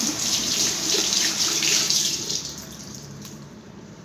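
Water running from a bathroom tap for about two and a half seconds, then stopping.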